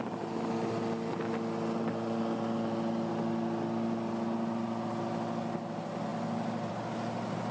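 Car engine droning steadily at highway cruising speed, heard from inside a moving car, with road and wind noise.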